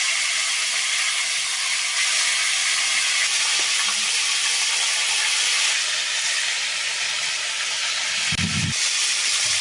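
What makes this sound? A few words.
frying fish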